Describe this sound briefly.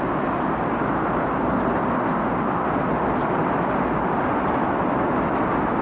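Steady rushing noise of a distant vehicle, slowly growing louder.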